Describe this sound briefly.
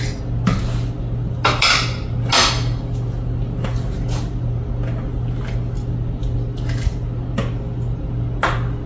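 A spatula and spoon clinking and scraping against a cooking pot as porridge is stirred: scattered short strokes.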